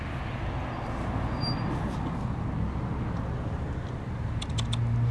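A low steady outdoor rumble, with a few light clicks and three quick rising high chirps about five seconds in.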